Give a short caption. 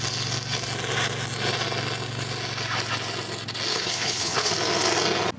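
Stick-welding arc crackling and sizzling as an electrode welds a steel nut onto a pipe.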